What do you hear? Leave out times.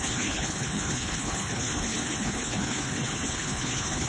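Steady rushing hiss and low hum of aquarium water pumps and filtration running.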